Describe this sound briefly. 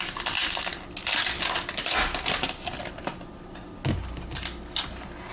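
Plastic trading-card pack wrappers crinkling and tearing as packs are ripped open by hand, in irregular crackly bursts, with cards handled and stacked.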